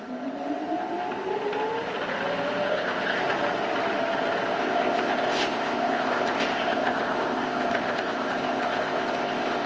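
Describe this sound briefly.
Milling machine spindle starting up.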